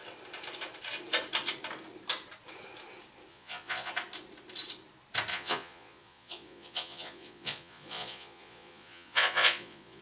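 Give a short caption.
Hand screwdriver driving screws into the power supply through the back of a metal computer case: irregular small clicks, ticks and scrapes of metal on metal as the screws turn.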